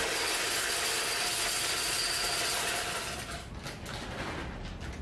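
Corn seed pouring from a plastic bag into a plastic seed hopper: a dense, even pour of kernels that starts suddenly and lasts about three and a half seconds. It then tapers to a few scattered clicks.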